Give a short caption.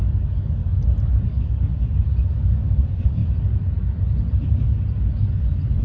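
Double-stack intermodal freight train rolling past at a distance: a steady low rumble of the container cars on the rails.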